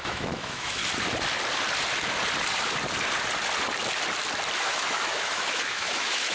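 Bow wave rushing and splashing along the hull of a Mudhen sailboat under sail, swelling and easing with each wave. Wind buffets the microphone, mostly near the start.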